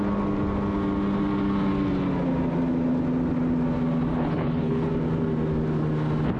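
Jet ski engine running at speed, with water and wind rushing past. Its pitch steps down slightly about two seconds in and again near the end.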